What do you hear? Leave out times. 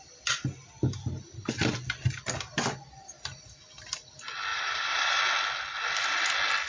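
Clicks and knocks of the plastic radio casing being handled.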